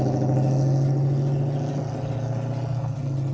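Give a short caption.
Lexus 3UZ-FE V8 with a straight-piped exhaust, in a V8-swapped Mercedes C230 coupe, pulling away.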